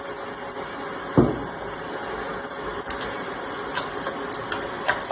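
A wooden spoon stirring thick risotto in a stainless steel pot, with light ticks and taps against the pot that come more often in the second half. There is a single dull thump about one and a half seconds in, over a faint steady hiss.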